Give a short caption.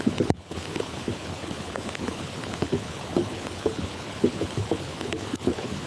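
Steady rain falling on tropical forest, a constant hiss with many heavy drops landing close by in an irregular patter.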